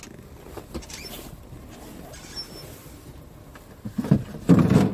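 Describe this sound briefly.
Hard plastic storage bin being handled in its under-bunk compartment: a few light clicks and scrapes.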